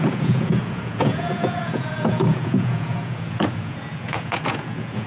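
The plastic rear cover panel of a twin-tub washing machine being worked loose and pulled off: a series of plastic knocks and clatters, with several in quick succession about four seconds in.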